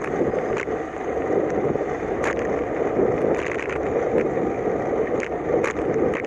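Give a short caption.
Steady wind and tyre noise of a bicycle riding on a wet street, heard through a bike-mounted camera, with frequent short sharp ticks scattered throughout.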